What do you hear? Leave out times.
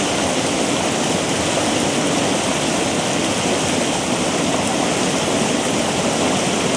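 Skovorodka hot spring's water boiling and bubbling up through the stones and running off, a steady rushing, bubbling noise.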